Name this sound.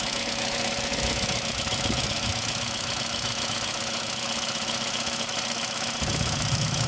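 car engine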